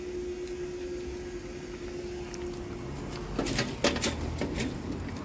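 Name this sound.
level crossing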